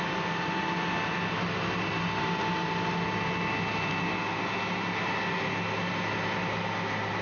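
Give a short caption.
New Holland combine harvester running steadily as it drives along a swath: a constant diesel engine drone with steady high whines from its drives.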